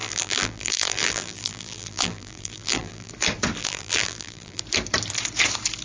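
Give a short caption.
Glossy slime mixed with clay and glitter being squeezed and folded by hand, giving irregular sharp popping clicks of trapped air.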